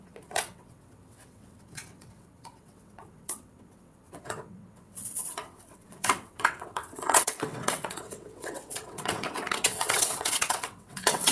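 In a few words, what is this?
plastic packaging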